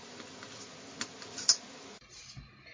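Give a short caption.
A knife cutting through soft steamed bottle-gourd rolls, its blade clicking against a steel plate in light, irregular taps.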